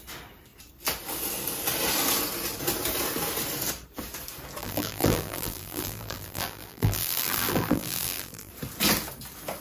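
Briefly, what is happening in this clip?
Packing tape being pulled off a cardboard box and the box's flaps opened: crackling tape and rustling, scraping cardboard, with a few sharp knocks.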